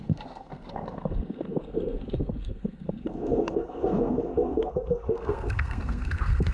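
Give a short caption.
Muffled underwater sound from a camera held below the surface while snorkeling: water sloshing and gurgling, with many small clicks and crackles throughout.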